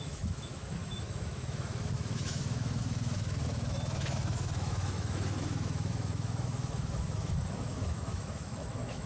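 A motor vehicle's low engine rumble, growing louder over a few seconds and then fading.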